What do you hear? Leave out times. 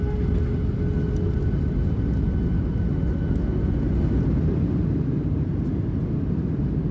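A Boeing 737-800's CFM56-7B jet engines heard from inside the cabin on final approach.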